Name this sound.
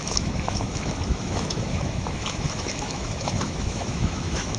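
wind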